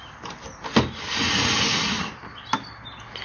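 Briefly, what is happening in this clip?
Plastic toy washing machine and dishwasher being handled: irregular clicks, knocks and rattles of plastic parts and doors.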